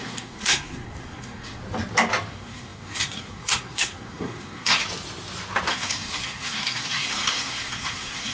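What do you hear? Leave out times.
Scattered metal clicks, knocks and clunks as a 35 mm film reel is mounted on a projector's reel arm and the film is threaded through the projector.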